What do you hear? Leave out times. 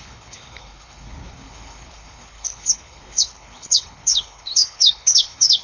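Saffron finch singing.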